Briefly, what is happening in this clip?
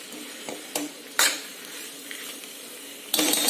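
Steel ladle stirring sprouted pulses in a metal kadhai, scraping and knocking against the pan.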